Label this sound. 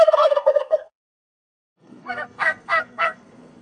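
turkey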